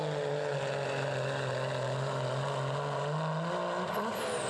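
Diesel pickup truck's engine under full load pulling a weight sled, a steady heavy drone that sags slightly as the truck labours, then climbs near the end with a high whistle falling in pitch.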